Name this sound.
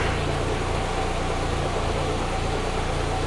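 car convertible top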